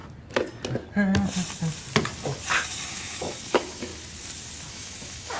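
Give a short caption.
Several sharp clicks and knocks of a laptop being typed on and handled.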